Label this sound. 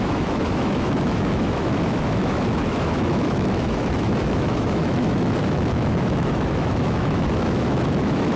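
wind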